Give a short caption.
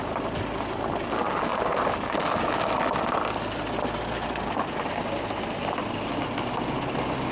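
Car engines running at idle with a steady low hum, and gravel crunching under tyres and feet as small scattered clicks.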